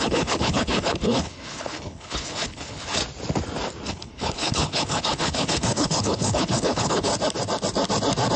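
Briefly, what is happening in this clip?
Hand saw cutting through a rotten log in steady back-and-forth strokes, stopping briefly a few times.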